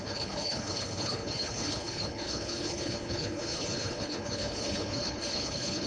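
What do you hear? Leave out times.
Line-boring machine turning its boring bar through the crankshaft main bearing bores of an engine block, with a steady high-pitched squeal from the cut over a lower steady machine hum.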